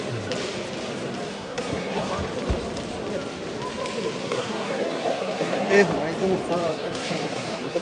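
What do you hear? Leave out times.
Indistinct chatter of many voices echoing in a large sports hall, with a few sharp thuds scattered through it.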